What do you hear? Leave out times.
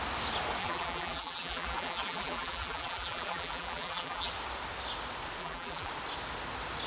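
Steady outdoor background hiss, with short, high chirps of small birds scattered through it.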